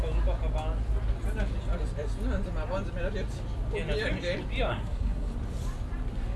refrath, steinbreche, markplatz, stand fa flem
soundmap: köln/ nrw
mittags auf dem wochenmarkt - stand der familie flem
project: social ambiences/ listen to the people - in & outdoor nearfield recording